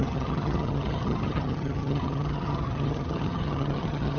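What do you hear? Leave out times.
Small boat's motor running steadily as a low rumble, with wind on the microphone.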